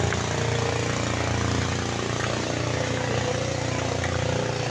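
Motorboat engines running steadily on the river, a continuous even drone.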